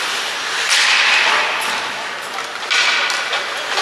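Ice skates scraping on the rink ice during hockey play: two sharp hissing scrapes about two seconds apart, each dying away quickly in the arena's echo.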